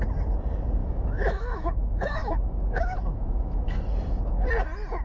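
Steady low road and engine rumble inside a moving vehicle's cabin, with a few short vocal sounds from a man breaking through it.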